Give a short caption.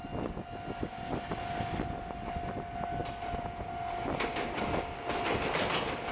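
Chichibu Railway 1000 series electric train, a former JNR 101 series, approaching and passing close by, its wheels clacking over the rail joints.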